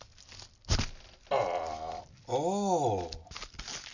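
A single sharp thunk about a second in, then a man's wordless vocal sounds, ending in a drawn-out exclamation that rises and falls in pitch.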